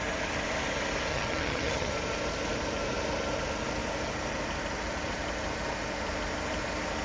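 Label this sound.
car engine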